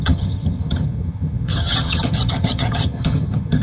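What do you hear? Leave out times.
Fingers pressing and rubbing masking-tape strips down onto paper.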